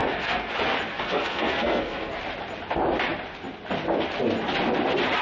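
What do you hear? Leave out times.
Rustling and crinkling of gift wrapping and a cloth sack as presents are handled.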